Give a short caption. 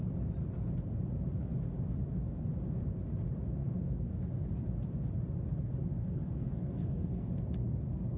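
Steady low rumble inside a Boeing airliner's cabin as it rolls down the runway just after landing: wheels and engine noise carried into the cabin.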